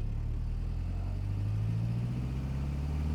Soundscapes > Other
Moteur coccinelle - old car motor driving
Moteur de vieille voiture (coccinelle), Zoom H4 XY